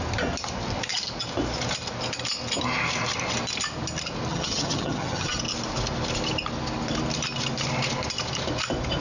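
Metallic clicking and clinking as the worn brake pads and their spring retainer clips are pried and rattled out of a Mazda Miata front brake caliper by hand. A short high-pitched tone sounds near the end.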